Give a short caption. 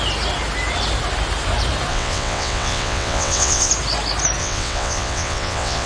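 Small birds chirping over a steady background hiss.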